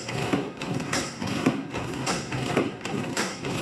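Burroughs Class 1 adding machine's hand crank being pulled over and over, about once a second, each pull a loud clatter of levers and gears on the stroke and the return. The repeat key holds the entered number so that each pull adds it into the accumulator again, as multiplication by repeated addition.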